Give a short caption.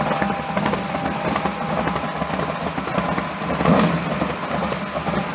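1967 Ford Mustang Shelby GT500 'Eleanor' V8 running and rumbling at low speed as the car rolls off.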